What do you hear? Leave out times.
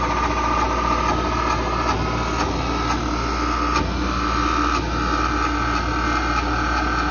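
Duplicating lathe running as its cutter shaves a spinning wooden baseball bat blank.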